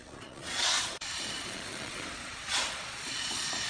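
Flat hand trowel scraping across a wet mortar bed, two smoothing strokes about two seconds apart, over a steady background hiss.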